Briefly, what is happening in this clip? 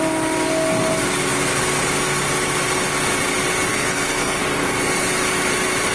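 Hydraulics of a Trail King beavertail trailer running steadily as the hinged ramp flaps fold up, a steady engine-like hum.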